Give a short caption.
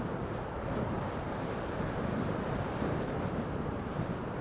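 Steady, loud wind noise buffeting the microphone of a camera on a moving recumbent bicycle.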